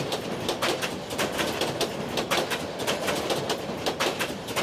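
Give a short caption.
Brahmaputra Express intercity passenger coaches passing close by at speed. The wheels clatter over the rail joints in a fast, steady run of clicks over a continuous rolling rumble.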